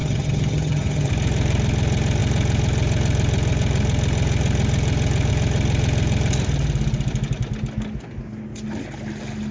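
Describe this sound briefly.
Iseki TL2500 tractor's diesel engine working under load.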